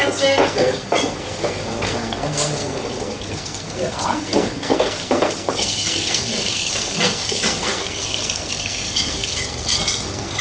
Schönenberg - Motorradtreff, Imbiss / bikers diner
21.05.2009 currywurst, pommes, mayo, senf, burger, cola, kaffee - reger betrieb in der raststätte / busy resting place
Schönenberg, Ruppichteroth, Germany, 21 May 2009, ~14:00